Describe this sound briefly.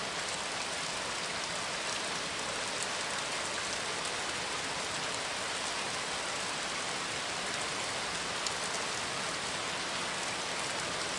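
Steady rain falling in a continuous even hiss, with scattered sharp drop ticks.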